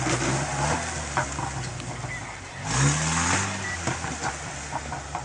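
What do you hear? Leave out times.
Jeep Cherokee engine revving in repeated rises and falls as it crawls over rough, rutted ground.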